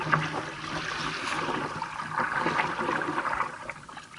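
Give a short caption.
A kayak moving through choppy water.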